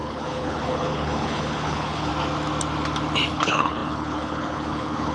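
Purse-seine fishing boat's engine running steadily, a constant low drone with a steady wash of noise over it. A brief sharper noise about three seconds in.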